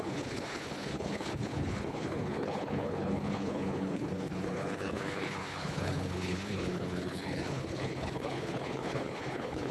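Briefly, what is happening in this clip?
Steady loud rush of road traffic and wind on the microphone.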